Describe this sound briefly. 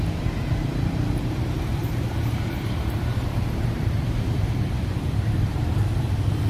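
City street traffic: a steady low rumble of road traffic.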